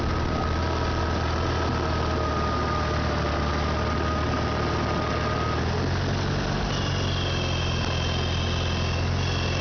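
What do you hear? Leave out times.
Farmall Super A tractor's four-cylinder engine running steadily, its low note shifting a few times.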